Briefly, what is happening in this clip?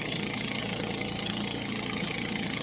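A small motorboat's engine running steadily at cruising speed.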